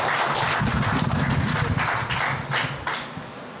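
Audience applauding at the end of a speech, with a low rumble about a second in; the clapping dies away near the end as a man's voice starts.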